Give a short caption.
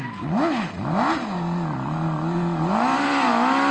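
Modified Smart ForTwo's engine revving hard and falling back over and over.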